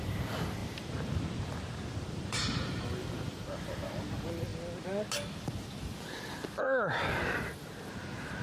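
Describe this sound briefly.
Wind buffeting the microphone in a steady low rumble.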